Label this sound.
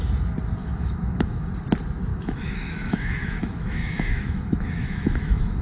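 crow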